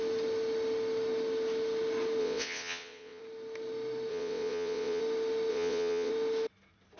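Blacksmith's forge running with a steady rushing hiss and a constant hum. A single metal clank comes about two and a half seconds in as the hot scroll is lifted off the bending jig. The sound cuts off suddenly near the end.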